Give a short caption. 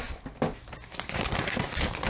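Cardboard shipping box being slit open with a knife and its flaps pulled back, with the foil liner inside crinkling.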